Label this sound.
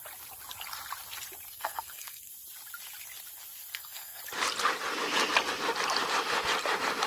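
gold pan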